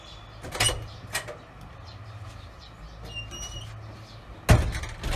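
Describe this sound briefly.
A few sharp knocks and thumps of unclear source.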